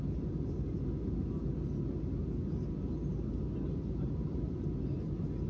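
Steady low rumble of an airliner's engines and airflow heard from inside the passenger cabin, with a faint steady whine above it.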